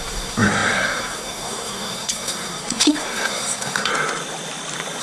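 Low, steady sound of stream water trickling, with a few light clicks about one and a half and two and a half seconds in.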